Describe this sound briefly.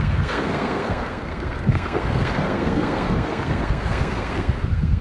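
Lake waves washing steadily onto the shore, with strong wind buffeting the microphone in a constant low rumble.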